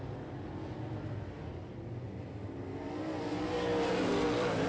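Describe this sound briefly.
Dirt super late model race cars' V8 engines running hard as the pack slides through a turn.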